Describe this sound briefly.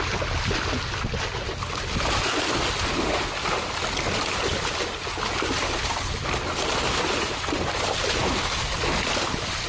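Fish crowded in a drawn-up cage net thrash and splash at the surface while a dip net is worked among them: repeated irregular splashes over a steady low rumble.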